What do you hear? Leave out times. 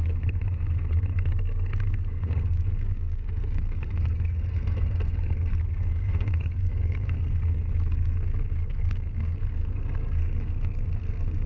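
Can-Am Outlander 1000 XT-P ATV's V-twin engine running steadily at cruising speed, a strong low drone, with wind noise on the microphone.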